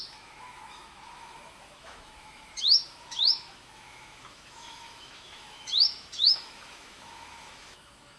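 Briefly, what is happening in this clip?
Olive-backed sunbird calling.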